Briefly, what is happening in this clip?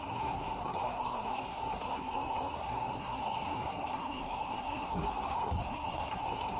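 Steady rush and trickle of fast river current, with a few brief, sharper knocks.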